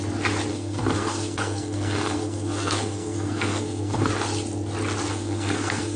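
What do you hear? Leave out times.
Hand kneading a wet mixture of minced sardines, rice and spices.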